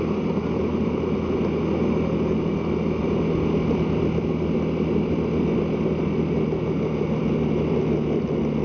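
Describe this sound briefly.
Motorcycle engine running while riding, with steady road and wind noise.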